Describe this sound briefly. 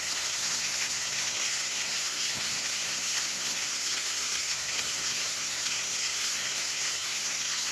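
Plaza fountain jets gushing and splashing steadily onto a paved basin.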